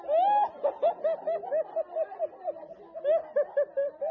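A person laughing: a long run of short, quickly repeated high-pitched "ha" sounds, several a second, with a rising whoop near the start.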